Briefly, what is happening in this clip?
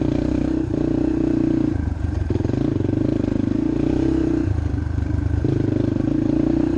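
Yamaha TT-R230 trail bike's air-cooled four-stroke single-cylinder engine under way.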